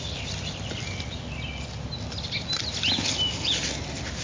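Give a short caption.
Hand pruners snipping spent salvia flower stems while deadheading, sharp snips at uneven intervals, with the leaves and stems rustling as the plant is handled.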